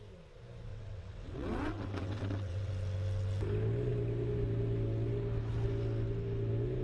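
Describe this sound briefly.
Supercar engines: a Lamborghini Murciélago's V12 idles with one rev that rises and falls.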